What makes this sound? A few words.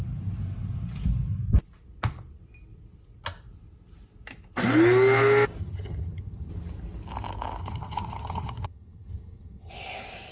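coffee grinder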